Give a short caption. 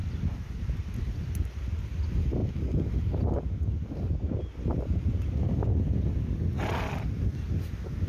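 Pony walking on grass under a rider: irregular soft hoof and tack knocks over a steady low rumble of movement and wind on the microphone.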